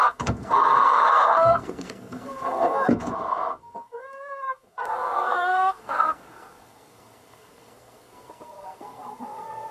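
Hens clucking loudly together, with one sharp knock about three seconds in. After a short break, single hens give a few drawn-out pitched calls, fainter toward the end.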